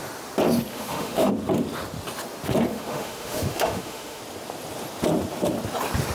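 A series of irregular knocks and clunks, about seven over several seconds, like doors, wooden objects or footsteps being handled or moved.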